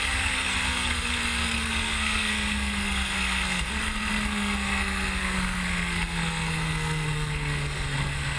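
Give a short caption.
Suzuki GSX-R1000 K7's inline-four engine heard from the fairing at track speed over steady wind rush.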